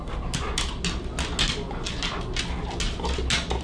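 A dog panting in quick, short breaths, about three to four a second.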